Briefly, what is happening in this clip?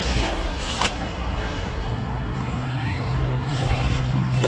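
A 1/10-scale radio-controlled monster truck running, its electric motor whining up in pitch as it accelerates several times. There are a few sharp knocks and a steady low rumble underneath.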